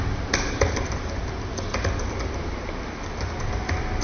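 Typing on a computer keyboard: faint, irregular key clicks over a low steady background rumble.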